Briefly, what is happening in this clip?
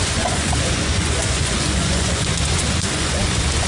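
Slices of sucuk (Turkish spicy sausage) sizzling in oil in a small frying pan on a portable gas camping stove, with scattered crackles and pops throughout.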